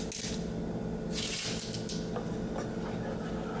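Wooden spoon stirring thick tomato sauce in a small nonstick saucepan: a few short scraping strokes, two quick ones at the start and a longer one about one and a half seconds in, with a couple of light ticks after.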